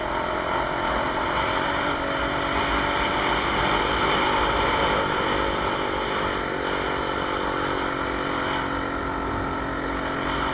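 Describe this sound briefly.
Jawa 20 Pionýr moped's 50 cc single-cylinder two-stroke engine running at a steady cruising speed while riding.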